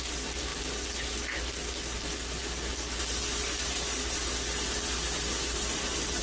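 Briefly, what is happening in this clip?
Meat sizzling steadily on an electric tabletop grill plate, with a few faint clicks.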